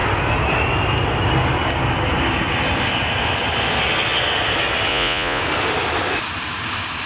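Boeing C-17 Globemaster III's four turbofan engines running loud on a low, slow pass with gear down: a heavy rumble and roar with a high whine above it. Near the end the sound cuts abruptly to a thinner, steady high-pitched whine.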